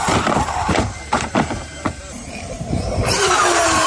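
Two-stroke gas engine of a Losi 5ive-T large-scale RC truck revving up and falling off, with several sharp knocks in the first two seconds. It drops back for about a second, then revs again near the end.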